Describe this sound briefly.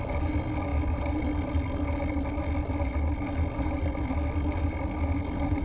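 Steady low rumble of a mountain bike rolling along a tarmac road, picked up by a camera mounted on the bike.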